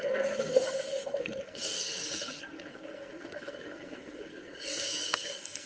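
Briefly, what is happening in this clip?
Scuba regulator breathing underwater.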